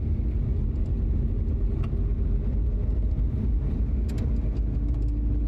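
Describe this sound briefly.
Hyundai H100 motorhome driving, its engine running steadily under road noise.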